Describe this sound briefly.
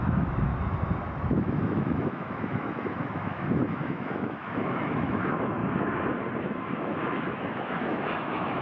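Boeing 777 twin jet engines on final approach to land, a steady continuous jet noise with a faint whine in it.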